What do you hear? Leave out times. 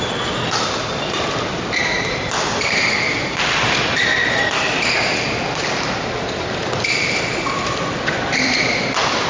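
Badminton rally.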